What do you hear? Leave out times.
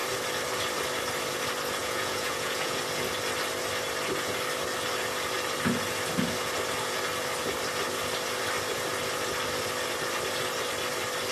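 Aquarium air pump and filter running: a steady hum under an even hiss of bubbling water.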